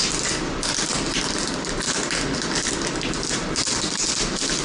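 Crinkling and crackling of a Hershey chocolate bar wrapper as it is handled and pulled open: many short, irregular crackles.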